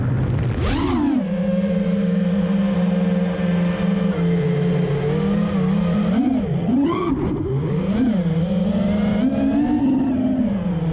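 Motors and propellers of a 5-inch FPV racing quad (T-motor F40 Pro II 2400kv motors) whining. The pitch holds steady for a while, then swoops up and down several times as the throttle is punched and cut.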